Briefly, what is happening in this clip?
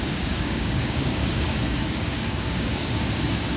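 Gravity-feed paint spray gun hissing steadily as it sprays a car bumper.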